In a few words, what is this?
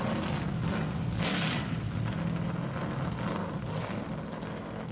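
car engine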